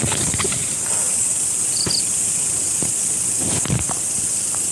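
Night insects keeping up a steady high-pitched chorus, with a few faint ticks and rustles.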